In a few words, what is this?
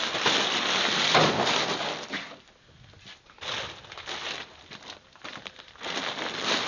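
plastic sack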